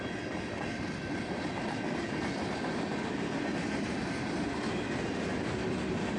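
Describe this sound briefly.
Freight cars of a BNSF mixed freight train, tank car and open-top hoppers, rolling past at close range.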